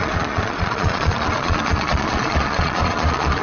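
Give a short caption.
Single-cylinder 24 hp diesel engine of a sand-laden công nông three-wheeled farm truck running, with an even, rapid chugging beat.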